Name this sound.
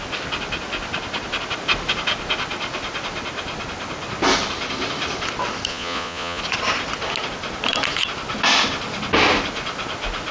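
dog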